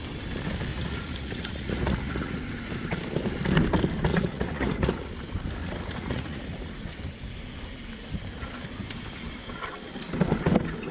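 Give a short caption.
Mountain bike descending a dirt downhill trail: tyres rolling, the bike rattling and knocking over bumps, with wind on the microphone.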